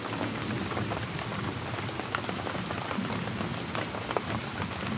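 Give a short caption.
Steady rain falling, a dense patter of drops.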